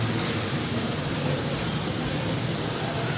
Münzgasse, Tübingen - Münzgasse, Tübingen 3
Mittelalterliche Gasse mit Fachwerkhäusern, Fußgängerzone.
ein Chor übt, Fußgänger...
a choir is practicing, pedestrians...
(Tascam DR-100MX3, EM172 (XLR) binaural)